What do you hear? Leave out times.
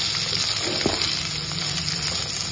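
Chopped onions, carrots and green chillies sizzling in hot oil in a pan while being stirred.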